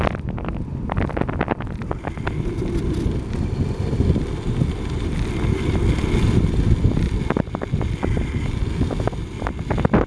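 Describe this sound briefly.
Wind rushing over the microphone of a bike-mounted camera as a road bike descends at speed, with irregular knocks and rattles throughout from the bike and camera running over the road surface.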